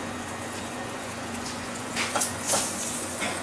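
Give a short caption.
Silicone spatula stirring and scraping in steel saucepans over a steady kitchen hum, with a few light clinks of utensil against pan.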